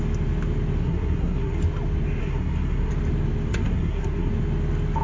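Fire engine's diesel engine idling with a steady low rumble inside the cab. A short high beep sounds once near the end.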